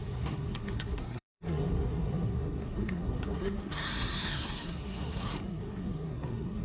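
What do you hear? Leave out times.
Air compressor running steadily in the background with a low, even hum, while hands work a rubber intake hose off an engine with scattered light clicks and knocks.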